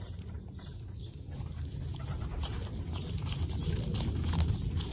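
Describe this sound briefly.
Young goat biting and chewing a crisp Swiss chard leaf.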